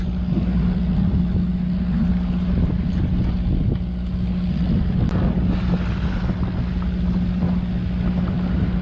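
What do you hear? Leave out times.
Fishing boat's engine running with a steady low hum, with wind buffeting the microphone.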